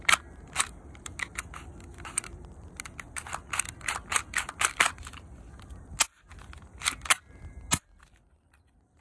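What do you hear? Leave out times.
Sharp mechanical clicks and snaps from a Dong San Browning Baby replica airsoft pistol being worked by hand, coming in irregular clusters.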